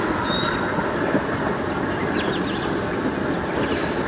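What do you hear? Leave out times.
Insects in summer vegetation.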